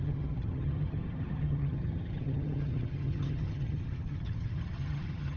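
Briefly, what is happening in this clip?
Wind buffeting a bike-mounted microphone while riding an ENGWE M20 electric bike, a loud steady low rumble.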